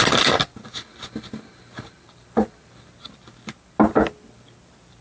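A deck of tarot cards shuffled by hand in a short burst, then quiet card handling with a faint tap about two and a half seconds in. About four seconds in, a card drawn from the deck snaps twice.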